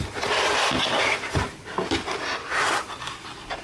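Cardboard box packaging and the laptop's soft wrap rustling and scraping as hands move them, with a few light knocks. The handling dies down near the end.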